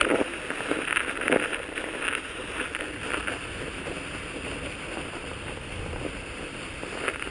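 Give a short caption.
Mountain bike riding: steady tyre rolling noise and wind on the microphone.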